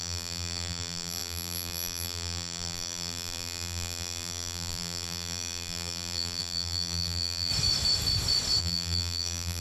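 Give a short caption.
Insects calling.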